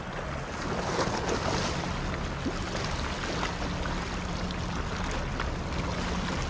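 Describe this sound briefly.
Waves washing over a rock shelf at the sea's edge, with wind buffeting the microphone, rising and falling in gusts over a low steady hum.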